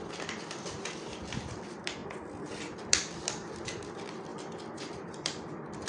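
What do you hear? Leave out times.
Origami paper rustling and crinkling as it is folded and pressed into creases by hand, with irregular sharp crackles and taps, over a steady low hum.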